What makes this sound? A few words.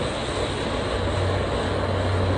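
blowtorch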